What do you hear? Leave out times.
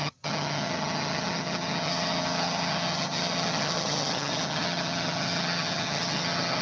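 Car engine held at high revs through a long burnout, its rear tyres spinning against the pavement.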